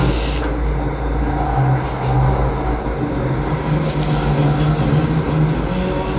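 A steady low mechanical hum with a wavering drone, and a faint high whine that fades out about two seconds in.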